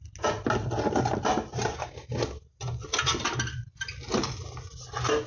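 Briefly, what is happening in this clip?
Metal clinks and knocks with scraping in between as the aluminium case of a Ford A9L engine computer is handled and its cover taken off.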